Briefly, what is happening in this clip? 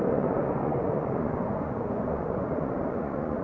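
Twin jet engines of an Airbus A321 airliner at take-off power as it climbs out after lift-off.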